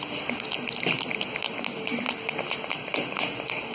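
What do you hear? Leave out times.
Fingertips tapping lightly and quickly right at the camera and its microphone.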